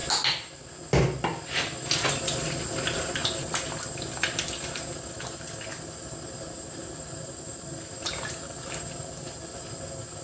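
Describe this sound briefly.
Face washing at a sink.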